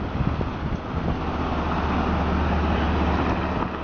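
Coast Guard helicopter flying low over the water: a steady rotor and engine drone with a low hum, swelling a little and easing near the end.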